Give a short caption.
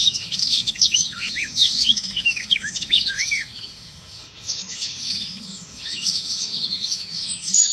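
Songbirds singing, many short chirps and trills overlapping into a continuous chorus.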